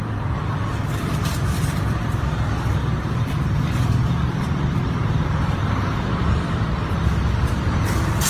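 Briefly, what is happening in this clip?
A steady low engine rumble, as of a motor vehicle running nearby.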